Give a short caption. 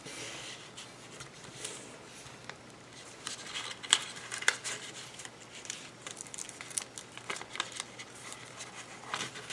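Origami paper being folded and creased by hand: irregular crinkling and rustling with sharp little crackles as the folds are pressed flat.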